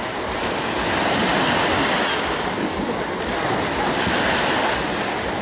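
Ocean surf washing onto the beach: a steady rush of breaking water that swells twice, about two seconds in and again near five seconds.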